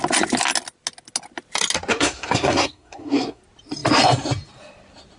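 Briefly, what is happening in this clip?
Welded steel engine base frame being handled on a wooden board: irregular scrapes and knocks of metal on wood as it is slid, lifted and turned over.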